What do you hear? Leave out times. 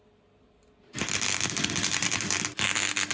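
Electric arc welding the handle knob onto the steel shaft.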